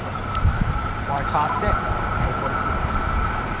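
Sydney Trains Waratah electric train approaching: a faint steady whine over a low rumble, with faint distant voices about halfway through.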